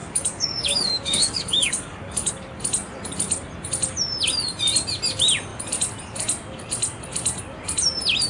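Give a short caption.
Oriental magpie-robin singing.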